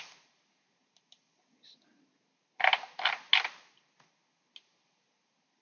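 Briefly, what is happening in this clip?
Computer mouse clicking.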